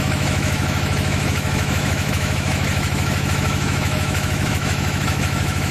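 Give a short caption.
Band sawmill running steadily, its drive giving a low drone under the noise of the blade cutting through a log.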